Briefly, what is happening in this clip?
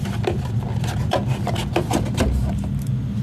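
Trading-card pack wrappers crinkling and rustling as packs are handled, with a scattering of sharp crackles.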